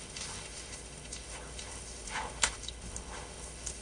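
Silicone spatula stirring a thick, wet roux and vegetable mixture in a cast iron Dutch oven: faint, irregular wet squelches and scrapes, with one sharper click just before two and a half seconds in.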